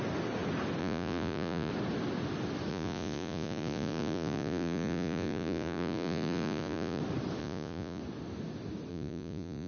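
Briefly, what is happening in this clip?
Ocean surf breaking and washing up a sandy beach.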